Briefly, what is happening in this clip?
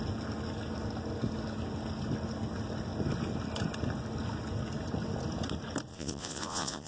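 Steady wind and water noise on an open dock.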